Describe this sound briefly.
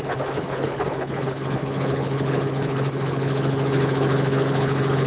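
Heavy engines running steadily with a constant low drone and no distinct impacts.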